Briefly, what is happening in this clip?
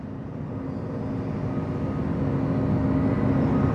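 Harbour tug's diesel engine running as it moves a barge on the river: a steady, noisy drone.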